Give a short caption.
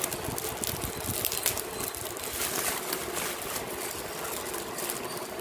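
Bubble wrap crinkling and crackling as hands pull plastic-wrapped bottles out of it, many small irregular crackles, over a steady low hum.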